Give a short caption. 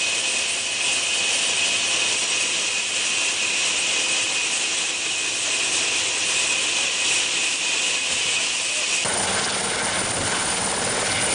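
Eurocopter EC120B helicopter.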